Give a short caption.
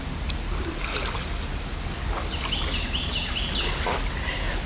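Low, steady rumble of wind and handling on a pole-mounted action camera at the bow of a kayak.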